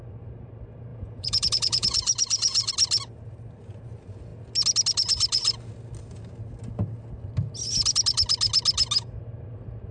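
Baby parrot chicks in a brooder chirping in three bursts of rapid, evenly pulsed calls, about ten pulses a second, with a faint low hum underneath.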